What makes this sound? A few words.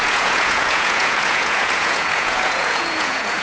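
applause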